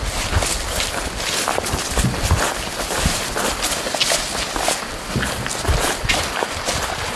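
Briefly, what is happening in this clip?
Footsteps pushing through dense undergrowth: leaves and branches brushing steadily, with irregular sharp crackles of twigs and stems.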